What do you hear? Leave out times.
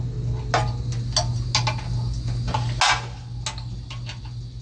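Ratchet socket wrench clicking in scattered short runs as bolts are worked loose on a small generator engine.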